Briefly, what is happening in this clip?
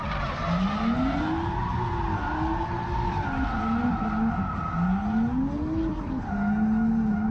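Nissan Skyline ER34's turbocharged straight-six at full drift pace, its revs climbing and dropping again and again as the car is thrown through the corners, with the tyres squealing. Heard from inside the cabin.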